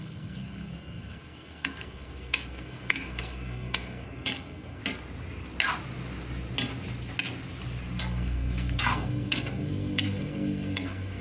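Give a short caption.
Chicken pieces being stirred in a metal wok, the spatula scraping and clicking against the pan at irregular intervals over a steady sizzle.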